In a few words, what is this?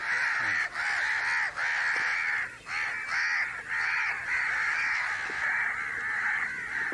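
crow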